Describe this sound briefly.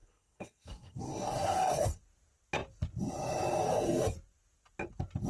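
Stanley No. 9 1/4 block plane shaving the edge of a wooden strip.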